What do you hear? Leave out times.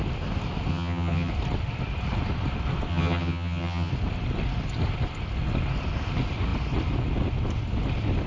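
Wind buffeting the microphone of a cyclist riding at speed: a steady low rumble that does not let up.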